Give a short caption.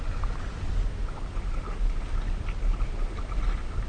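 Canoe paddling: the paddle dipping and water splashing and lapping at the hull, over a steady low rumble.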